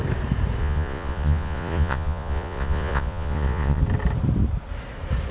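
Wind buffeting the camera microphone outdoors, an uneven low rumble, with a few faint clicks around the middle.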